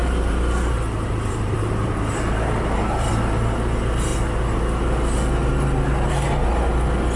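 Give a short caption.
Road traffic on a multi-lane street, vehicles passing steadily.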